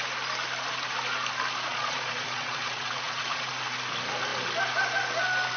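Water trickling and splashing steadily from a fountain, with a faint steady low hum beneath it.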